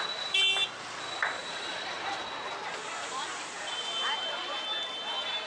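Busy street-market crowd chatter, cut by one short, loud beep of a motor scooter horn about half a second in, then a sharp click a moment later.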